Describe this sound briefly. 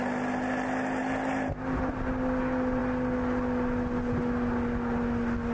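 Tuned Ford Focus RS with an aftermarket exhaust, recorded close to the car at speed: the engine pulls up through the revs and shifts up several times, each change a short sharp break in the note. Between shifts it holds a steady high-revving drone, over constant road and wind noise.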